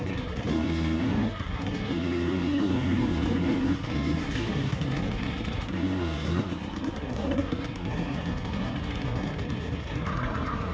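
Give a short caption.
Dirt bike engine running hard on an enduro trail ride, the revs rising and dropping as the rider works the throttle.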